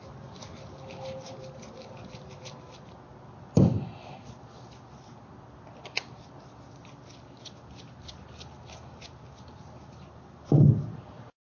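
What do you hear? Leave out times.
Small metal clicks and scrapes as a nut driver turns a small fitting out of a Graco Fusion PC spray foam gun's fluid head.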